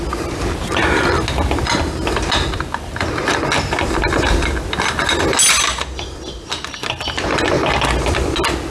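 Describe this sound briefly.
Steel transmission gears and clutch-pack parts from a Case 580SK backhoe clicking and clinking against each other as a gear and clutch drum are worked by hand onto a splined shaft, with many small metal knocks throughout.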